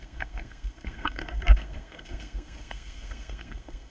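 Handling noise of an action camera on a hand-held pole: scattered knocks and rubbing as the pole shifts in the boy's hands while he walks, with a sharp bump a little under one and a half seconds in, over a low wind rumble on the microphone.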